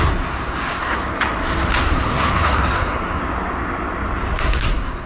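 Paper sheets handled and slid across a notebook: rustling and rubbing, with a few small clicks and one sharp click near the end.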